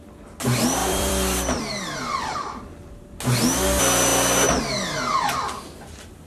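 Pressure washer spraying a freshly boiled skull on concrete in two short bursts, about a second each. Each time the trigger is let go, the motor's whine falls in pitch as it winds down.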